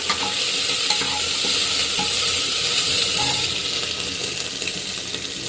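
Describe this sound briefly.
Ginger-garlic paste and cumin seeds sizzling and spitting in hot oil in a pressure cooker, a steady frying hiss.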